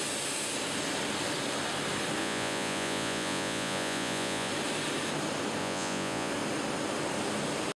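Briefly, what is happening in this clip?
Steady machinery noise of a glass-bending production line.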